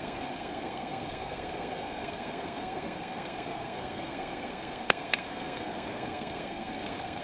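Steady mechanical hum in the room, with two quick sharp clicks about five seconds in.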